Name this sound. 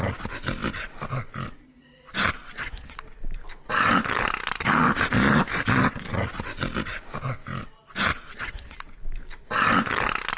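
dog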